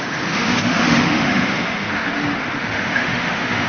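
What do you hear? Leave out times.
Mercedes-Benz OM604 2.2-litre four-cylinder diesel engine of a W210 running just after starting, heard from inside the cabin.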